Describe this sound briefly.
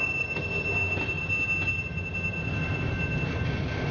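Double-stack intermodal freight train's container well cars rolling past with a steady heavy rumble and wheels clicking over the rail joints.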